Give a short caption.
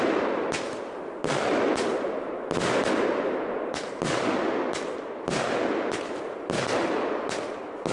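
Firework battery (cake) firing silver-tail shots.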